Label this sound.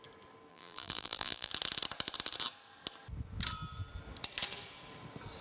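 welding arc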